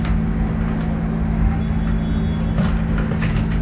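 Computer keyboard keystrokes: a single key click just after the start, then a quick run of several clicks near the end, over a steady low hum.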